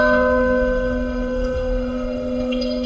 Drée, France - Point d'Ouïe 1
Inauguration du 1er point d'ouïe mondial - Soundwalk - 18/07/2015 - #WLD2015